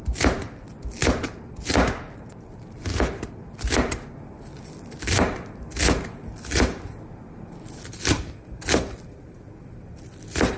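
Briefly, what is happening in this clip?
Japanese nakiri knife cutting a long green onion (negi) on a cutting board.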